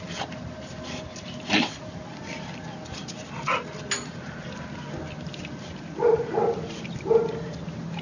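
A dog barks faintly a few times, in short yaps, about six to seven seconds in, over a steady low hum, with a couple of sharp knocks earlier.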